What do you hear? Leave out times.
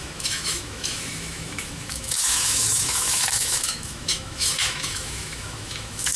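Fingers rustling and crunching over dry, flaky broken milfeh pastry as crushed nuts and raisins are scattered and pressed in by hand. It comes in a few spells of crisp crackling.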